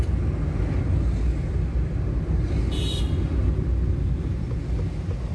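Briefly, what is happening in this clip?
Steady low rumble of a small car driving along city roads.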